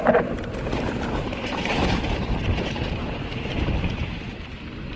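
Mountain bike rolling fast downhill: wind buffeting the microphone, and the tyres rumbling over rock and crunching through dry leaves, with many small clicks and rattles from the bike.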